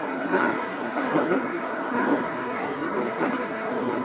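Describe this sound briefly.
Heavy facing milling machine running.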